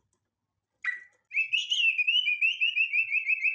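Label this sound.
white-rumped shama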